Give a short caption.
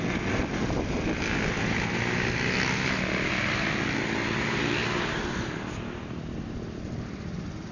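Small motor scooter running at low speed while being ridden.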